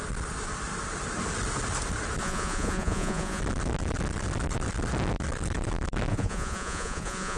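Loud, steady noise inside a moving car: road and wind noise, heaviest in the low end, getting a little louder about two and a half seconds in and close to overloading the recording.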